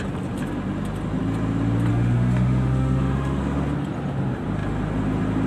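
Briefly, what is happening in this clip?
Car engine and tyre noise heard from inside the cabin while driving, a steady low rumble.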